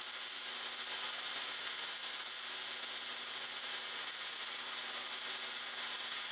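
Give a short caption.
Kemppi MIG welder arc in short-circuit transfer, laying a fillet weld on a steel T-joint.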